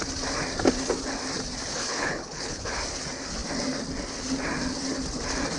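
Mountain bike ridden fast over a wet, muddy dirt trail: the tyres and the rattling of the bike over the rough ground make a steady noise, with one sharp knock about a second in.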